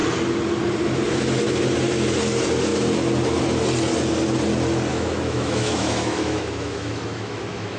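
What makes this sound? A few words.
race cars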